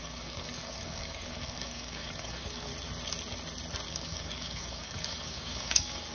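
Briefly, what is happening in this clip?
Sliced red onions frying in butter and olive oil.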